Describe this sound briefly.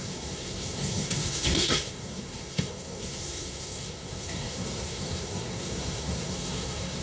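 Water running steadily from a kitchen tap.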